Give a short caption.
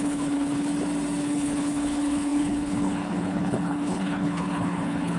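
Gehl R220 skid steer loader's diesel engine running under load as the machine drives about, its pitch rising and falling.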